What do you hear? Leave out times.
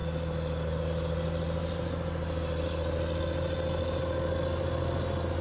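John Deere 8370R tractor's 9.0-litre six-cylinder diesel pulling a large ripper under load. It grows steadily louder as the tractor approaches and passes close, with a steady whine above the deep engine note.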